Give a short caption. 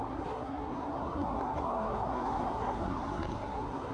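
A Hong Kong double-decker tram running along its tracks, heard from on board: a steady rumble and rattle of the moving car.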